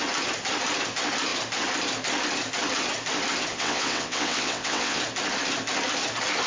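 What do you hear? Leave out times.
A 19th-century type-casting machine running and casting metal type.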